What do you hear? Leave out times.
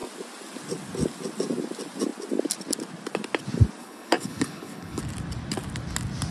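Pancake frying in a small steel frying pan over a camp stove.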